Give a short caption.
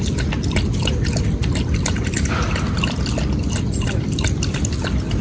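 Dog lapping milk from a plastic bowl.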